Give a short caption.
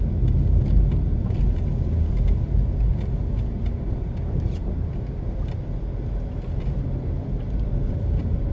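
A car heard from inside its cabin while driving along a road: a steady low rumble of engine and tyres.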